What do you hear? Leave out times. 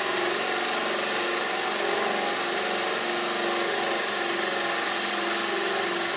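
Cordless drill running steadily under light pressure, driving a 3/4-inch hole saw through a boat's fibreglass gel-coat deck.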